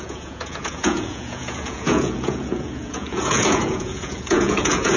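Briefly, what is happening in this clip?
Scrap metal being shifted in a mesh-sided trailer.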